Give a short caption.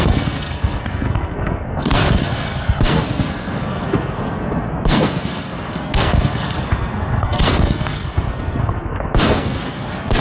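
Aerial firework shells bursting in a steady series from a professional display.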